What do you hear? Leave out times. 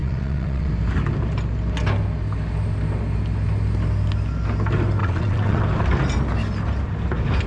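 Heavy diesel engines of John Deere tracked excavators running under load in a steady low drone while digging, with occasional knocks and rattles scattered through.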